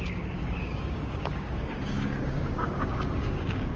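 A badminton racket strikes a shuttlecock with a single sharp tick about one and a half seconds in, over a steady low outdoor rumble. There are a few short nasal calls, one just after the start and a small cluster near three seconds.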